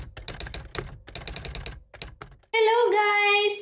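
A quick run of typing clicks, keys clacking in two bursts with a short pause between them, stopping about two and a half seconds in. A woman's high, drawn-out voice follows.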